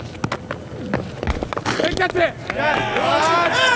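Several sharp knocks out on the field, the loudest about one and a half seconds in. Then cricketers' excited shouts, rising and falling, from about two seconds on, as the fielding side goes up for a wicket.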